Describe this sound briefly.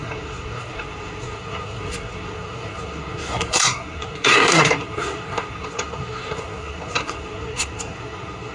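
Small metal clicks and knocks of hand work at a metal lathe, as the chuck is turned by hand and the tap holder and tools are handled.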